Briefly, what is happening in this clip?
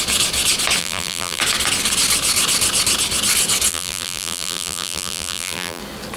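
Sandpaper rubbed in quick back-and-forth strokes over the face of a steel Victorinox chef's knife blade, polishing out scratches left by the whetstone. The strokes stop for brief pauses several times, with a few light knocks.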